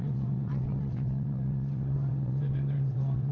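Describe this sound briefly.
A dive boat's engine running with a loud, steady low hum, heard from inside the boat's cabin.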